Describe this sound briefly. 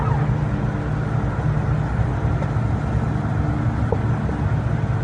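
A black plastic spatula stirring chicken soup in a stainless steel pot.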